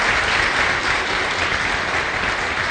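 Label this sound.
applause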